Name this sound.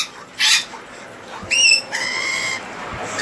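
lorikeet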